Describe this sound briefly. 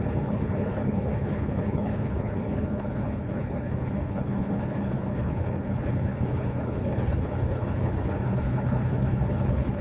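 Detroit Diesel Series 60 straight-six diesel of an MCI D4000 coach heard from on board while driving: a steady engine drone whose pitch shifts a few times, with a faint high whine rising and falling over it.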